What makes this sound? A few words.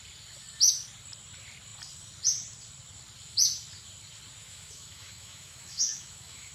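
bird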